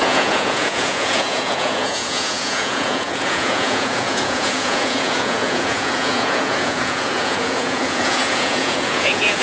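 Double-stack container freight train passing close by at speed: a loud, steady noise of steel wheels running on the rails.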